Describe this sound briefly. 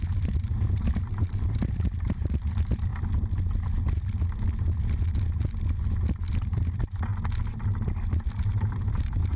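Mountain bike rolling fast down a dirt trail, heard through a bike-mounted action camera: a loud, steady low rumble of wind and knobby tyres on dirt, with frequent small knocks and rattles from the bumpy track.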